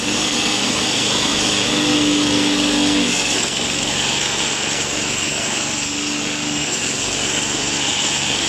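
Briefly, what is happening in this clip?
Petrol engine of a remote-controlled tracked slope mower running steadily, its pitch shifting a few times.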